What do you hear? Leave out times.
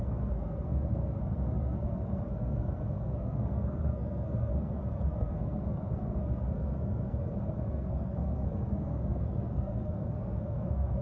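Steady in-flight cabin noise of an Embraer E175 airliner: the rush of air along the fuselage and the drone of its twin GE CF34 turbofan engines, a deep rumble with an even hum over it.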